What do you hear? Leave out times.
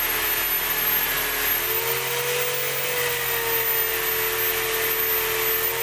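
Electric buffer spinning a white cloth buffing wheel, with a knife's handle and stainless pins pressed against it for the final buffing.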